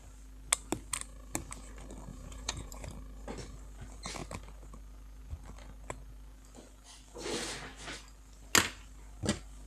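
Handling noise from a small laptop graphics-card module being picked up and worked on a desk: scattered sharp clicks and taps, a short rustle about seven and a half seconds in, then two loud clicks close together. A faint steady hum runs underneath.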